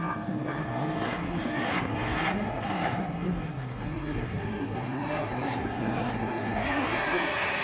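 Drift car's engine revving up and down as it slides sideways, with the hiss of spinning tyres throwing spray off wet asphalt, the hiss loudest near the end.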